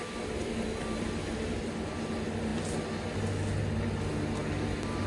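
A vehicle engine running steadily nearby, with a low hum that grows louder a little past the middle.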